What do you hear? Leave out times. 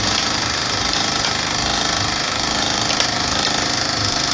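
Mamod toy steam engine driving a model workshop line shaft: a steady mechanical whirr of turning pulleys and spring drive belts.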